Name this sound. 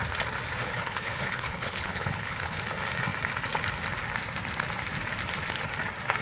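fire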